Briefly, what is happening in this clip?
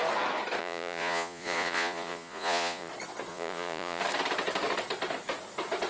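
1915 Baldwin 0-6-2T tank steam locomotive rolling slowly, heard from the cab. Its wheels and running gear make a steady noise broken by irregular clanks, knocks and rattles.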